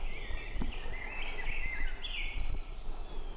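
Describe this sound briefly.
Songbirds chirping and singing in short, repeated notes over a steady low rumble.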